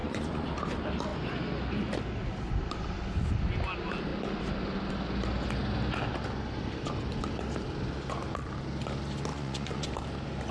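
Sharp, irregular pops of plastic pickleballs being struck by paddles and bouncing on the courts, about one or two a second, over a steady low hum and faint voices.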